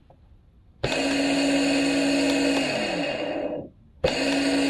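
Milwaukee M18 cordless transfer pump's electric motor switched on about a second in, running with a steady hum, then switched off and spinning down in falling pitch, and switched on again near the end. The pump is running again after its blown fuse was replaced with a new 30-amp fuse.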